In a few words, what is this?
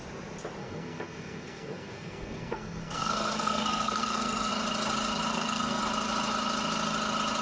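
motor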